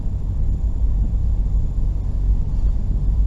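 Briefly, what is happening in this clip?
Car engine and road rumble heard inside the cabin while driving.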